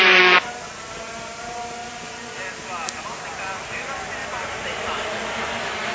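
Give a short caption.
Two-stroke 125cc GP racing motorcycles (Honda RS125 and Yamaha TZ125) at full throttle, passing in a group: a high, buzzing engine note that rises in pitch as they approach and falls as they go by, in several swells.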